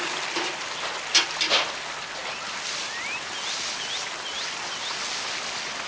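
Steady rush of flowing water with a few soft knocks about a second in. Then a bald eagle calls: one thin rising call followed by four quick, high, hooked chirps.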